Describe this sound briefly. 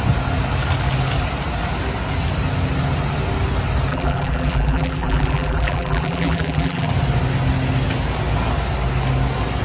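A vehicle engine running steadily at idle: a low hum whose pitched drone swells and fades a little.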